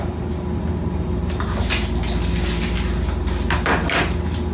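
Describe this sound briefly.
Small plastic toy container being handled and twisted on a table.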